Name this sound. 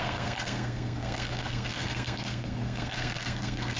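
plastic wrapper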